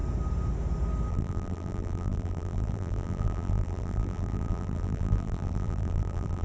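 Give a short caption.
Steady low rumble inside a parked van's cabin, with a faint steady high-pitched whine running through it.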